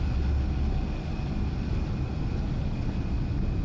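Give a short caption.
Outdoor street ambience.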